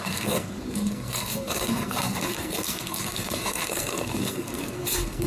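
Paper burger wrapper crinkling irregularly as it is handled and unwrapped by hand.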